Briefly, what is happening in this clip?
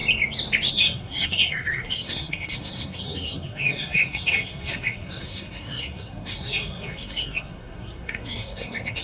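A chorus of songbirds singing and chirping, with many overlapping calls and trills.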